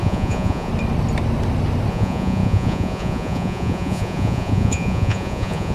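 Metal flagpole hardware (halyard clips and rope) clinking against the pole in the wind: a few light, scattered metallic pings over a steady low rumble of wind and traffic.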